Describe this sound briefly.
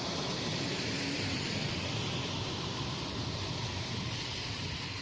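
Train of passenger coaches rolling past close by: a steady, loud rush and rumble of wheels on rails.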